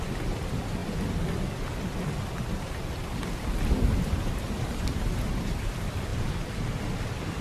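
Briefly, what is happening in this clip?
Steady heavy rain with low thunder rumbling and swelling several times.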